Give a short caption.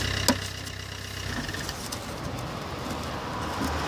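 A road vehicle passing.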